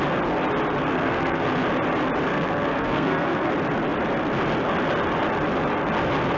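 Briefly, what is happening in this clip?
Metro train pulling away and speeding up through a tunnel.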